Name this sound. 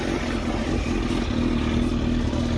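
motorcycle engine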